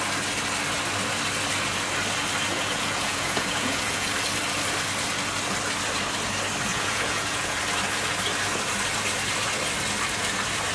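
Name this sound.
water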